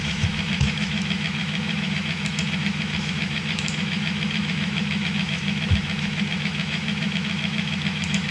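Steady low hum in a small room, broken by a few faint clicks of a computer mouse.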